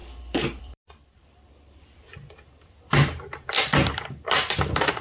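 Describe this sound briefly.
Ice being put by hand into a Snow Peak plastic water jug: a run of irregular knocks, thunks and rustles.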